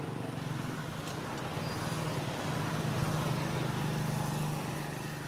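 Low, steady engine hum that grows louder through the middle and fades near the end, like a motor vehicle passing.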